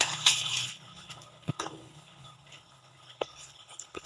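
Besan-coated peanuts frying in hot oil in a kadhai: a light sizzle with scattered crackles. Two sharp clicks come in the first second, then the sizzle fades to faint crackling with an odd tick.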